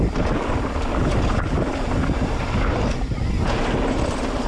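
Wind rushing over the microphone as a mountain bike rolls fast down a rocky trail, with frequent small knocks and rattles from the tyres and bike on rock.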